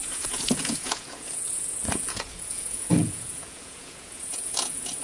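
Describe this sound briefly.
Rabbits eating vegetables, faint scattered nibbling and crunching clicks.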